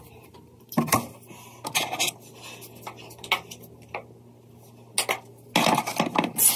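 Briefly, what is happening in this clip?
Toiletry bottles and containers being handled at a bathroom sink during a face wash: scattered clicks and knocks, with some water dripping and splashing.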